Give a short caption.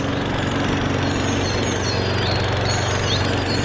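A steady low mechanical drone, like a running engine.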